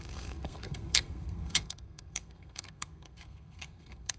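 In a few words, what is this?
clicks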